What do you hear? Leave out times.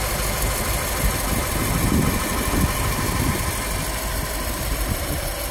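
1940 Ford pickup's 221 cu in flathead V8 idling steadily.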